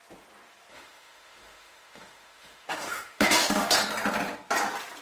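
A metal pot clattering as boiled pasta is tipped out of it into a metal colander: a few faint knocks, then about three seconds in a loud stretch of clatter and rushing, with one more burst near the end.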